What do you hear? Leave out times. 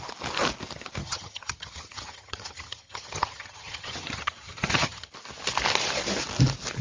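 Packaging being handled and torn open by hand: crinkling and tearing of wrapping.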